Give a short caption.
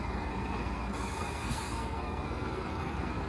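Scania P420 tridem hook-lift truck's diesel engine running steadily.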